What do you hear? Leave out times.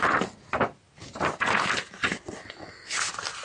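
Pages of a paperback book being flipped and turned by hand: a series of short papery rustles and flaps, about half a dozen, with brief quiet gaps between them.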